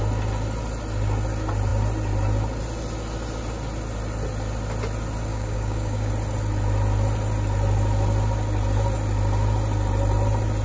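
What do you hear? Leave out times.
JCB 3DX backhoe loader's diesel engine running steadily with slight swells as the backhoe digs soil.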